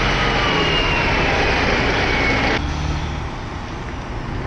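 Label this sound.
truck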